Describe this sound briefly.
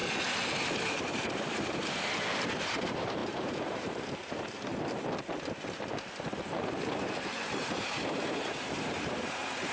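Steady, loud ride noise from an engine-driven rickshaw travelling along a busy road: its engine running and the rumble of the ride, mixed with the noise of passing traffic.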